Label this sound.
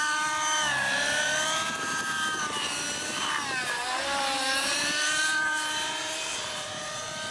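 RC helicopter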